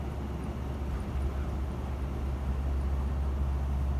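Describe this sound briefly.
Land Rover Series 3's 2.25-litre four-cylinder petrol engine running on the road through its newly fitted exhaust, a steady low drone with road noise, dipping briefly a few times.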